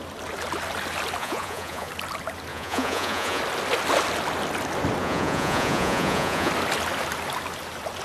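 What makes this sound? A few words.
water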